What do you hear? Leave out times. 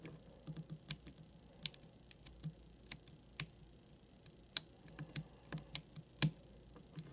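Number wheels of a Schwinn four-wheel combination bike lock being turned by hand while it is decoded, giving faint, irregular clicks as the wheels step from number to number.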